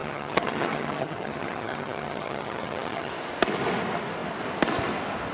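Aerial firework shells bursting: three sharp bangs, the first about half a second in and two more about a second apart later on, over a continuous noisy background.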